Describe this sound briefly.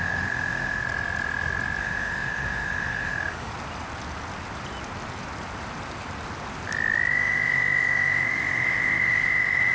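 Two long, steady toad trills one after the other.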